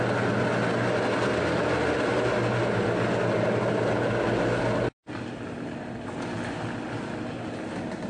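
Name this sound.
blender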